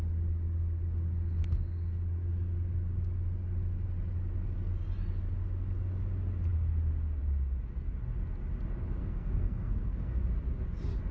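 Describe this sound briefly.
Steady low rumble of a moving car, tyre and engine noise heard from inside the cabin at road speed.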